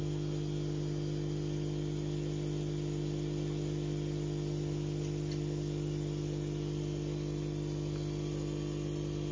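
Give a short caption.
Steady low hum of running fish-room aquarium equipment, unchanging in pitch and level.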